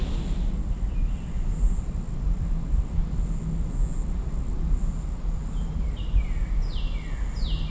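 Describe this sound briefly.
Outdoor ambience.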